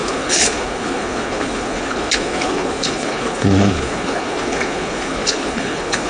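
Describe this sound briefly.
A person slurping and chewing mouthfuls of chewy spicy mixed noodles.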